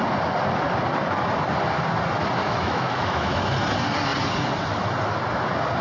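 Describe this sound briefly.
Steady outdoor city ambience dominated by road traffic noise.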